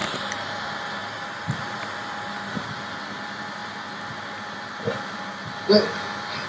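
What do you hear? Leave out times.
Steady background hiss with a faint constant hum tone, a few soft knocks and occasional gentle swells of noise.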